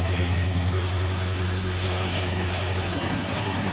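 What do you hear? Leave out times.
Diesel locomotive working at full power as an express train pulls out, with a loud, steady low throb.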